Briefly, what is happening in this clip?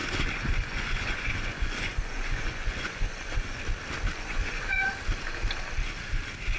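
Fatbike riding along a packed-snow trail: a steady low rumble from the fat tyres and frame jolting over the bumpy snow.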